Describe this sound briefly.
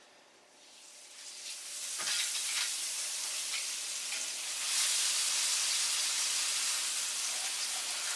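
Thick seasoned rib eye steaks searing in hot avocado oil in a cast iron skillet, set in with tongs.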